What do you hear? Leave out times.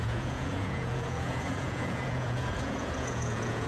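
Caterpillar 775E off-highway haul truck's diesel engine running as the truck drives slowly past, a steady low engine drone under a broad rush of noise.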